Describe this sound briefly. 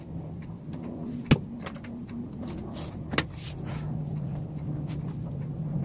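Hands handling photos and a glue stick on a desk: a few sharp clicks and taps.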